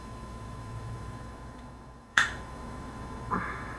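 A single sharp snap of a cigar cutter clipping the tip off a torpedo cigar, about two and a half seconds in.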